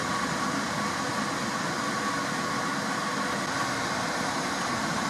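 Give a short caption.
Porto Metro light-rail tram running through a tunnel, heard from inside the cab.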